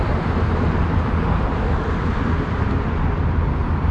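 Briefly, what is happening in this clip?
Road traffic on an adjacent city street: a steady rumble and hiss.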